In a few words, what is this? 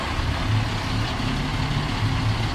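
bus engine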